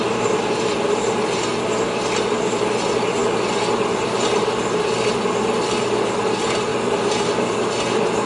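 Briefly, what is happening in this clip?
Sunnen honing machine running with a steady hum, its stones rasping against the bore of a Yamaha 250 two-stroke cylinder as the cylinder is stroked back and forth over the spinning mandrel: the final honing to set piston clearance, about a thousandth of an inch left to take out.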